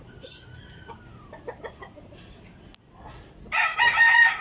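A rooster crows loudly in the last second or so, one drawn-out call. Before it there is a fainter drawn-out call and a single sharp click about three seconds in.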